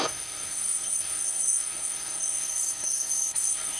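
Angle grinder with a twisted-knot wire wheel scouring paint off a steel ammo can: a harsh, even scraping hiss with a high whine over it. It opens with the grinder's steady motor note and switches abruptly to the scraping about a third of a second in.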